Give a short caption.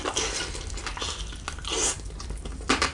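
Close-miked chewing and crunching of Cheetos-crusted fried chicken.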